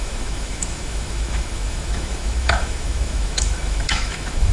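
Three sharp clicks of a computer mouse, the last two about half a second apart, over a faint low hum.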